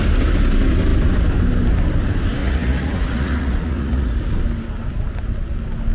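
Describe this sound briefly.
Road traffic on wet streets.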